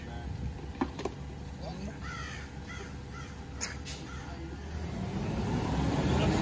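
Rear-loader garbage truck's diesel engine idling, then revving up and rising in pitch as the truck pulls away, loudest near the end. A crow caws several times in the first half.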